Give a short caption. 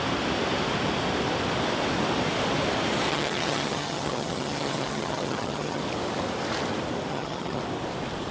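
Surf washing up over a sandy beach.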